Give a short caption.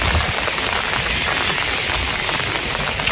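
Steady rain pattering on wet pavement, a dense scatter of small drop ticks over a low rumble.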